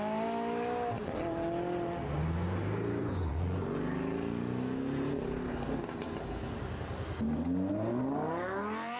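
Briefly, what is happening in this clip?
Sports cars accelerating away one after another, their engines rising in pitch through the gears with short breaks at the gear changes.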